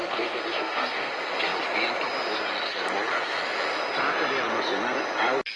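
Shortwave radio receiver playing a weak broadcast: a steady wash of static and hiss with a faint voice under it. It drops out abruptly near the end.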